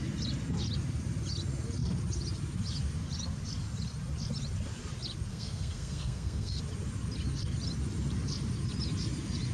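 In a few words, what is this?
animal chirps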